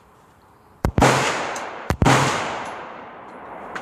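Two rifle shots from a LaRue 16-inch AR-15-style rifle, about a second apart, each with a sharp doubled crack and a long echoing tail.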